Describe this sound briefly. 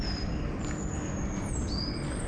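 Several woodland birds singing, a steady run of short high chirps repeating throughout, over a low steady rumble and soft footsteps on a dirt path.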